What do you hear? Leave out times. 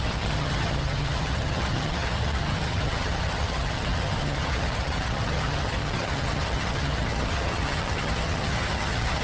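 Heavy torrential rain drumming on a palm-frond thatch roof and pouring off its edge, a steady dense hiss.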